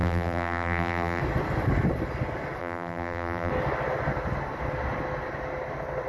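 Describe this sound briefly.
Metro-North train of Comet V passenger coaches running through a station at speed without stopping.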